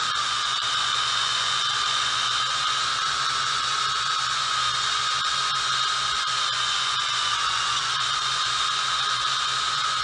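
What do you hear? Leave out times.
MJX X101 quadcopter's motors and propellers whining steadily, heard up close from on board in flight. The pitch wavers a little up and down as the throttle shifts.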